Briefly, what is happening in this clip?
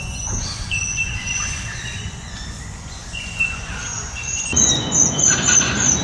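Wetland birds calling.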